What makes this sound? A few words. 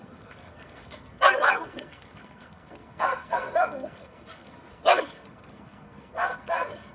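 dog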